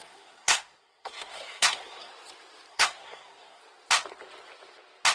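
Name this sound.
claps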